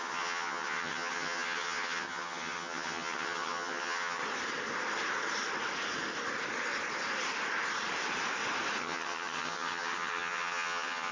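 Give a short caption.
Lockheed L-188 Electra's four Allison 501 turboprop engines running steadily, an even rushing drone with a thin high whine held over it.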